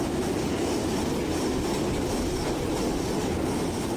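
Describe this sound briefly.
Freight trains rolling past. A train of tank wagons clatters by on the far track with its wheels clicking over the rails.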